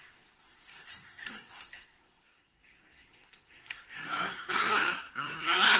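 A dog growling: faint small noises at first, then three long growls in a row, starting about three and a half seconds in.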